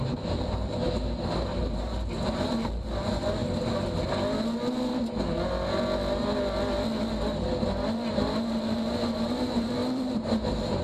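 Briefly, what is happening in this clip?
Rally-prepared Ford Fiesta's engine running hard at speed, heard from inside the stripped-out cabin over a steady low rumble. Its pitch dips and climbs again several times.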